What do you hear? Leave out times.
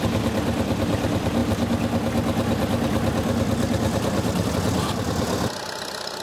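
Vintage grey Ferguson tractor engine running steadily while pulling a plough.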